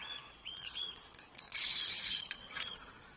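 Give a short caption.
Spinning fishing reel and line being worked as a seaweed-fouled lure is wound in.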